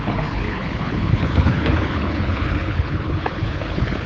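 Steady low rumble of wind buffeting a phone microphone outdoors, with a few faint clicks.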